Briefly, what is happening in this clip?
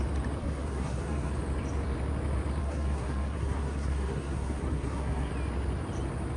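Steady outdoor background noise with a low rumble, and a few short, faint bird chirps now and then.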